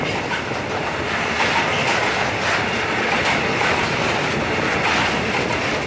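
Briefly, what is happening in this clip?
Freight train passing close by: the DE 33000-class diesel-electric locomotive.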